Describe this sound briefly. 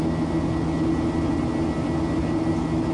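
A Boeing 737-800's CFM56-7B turbofan engines heard from inside the cabin in the climb: a steady drone with several held tones over a low rumble, the multi-tone 'buzzsaw' of the fans at high thrust.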